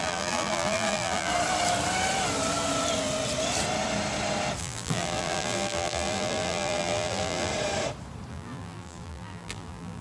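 Battery-powered ride-on toy motorcycle's electric drive motor whining steadily while driving, cutting out briefly about four and a half seconds in and stopping about seven and a half seconds in. A few faint clicks follow.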